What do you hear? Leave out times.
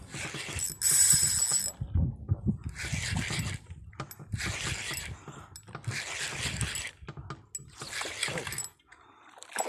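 Spinning reel cranked in short spells, winding in a hooked fish on a bent rod.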